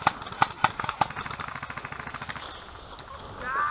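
Airsoft rifle gunfire: a few sharp single shots about a third of a second apart, then a fast rattling full-auto burst lasting about two seconds.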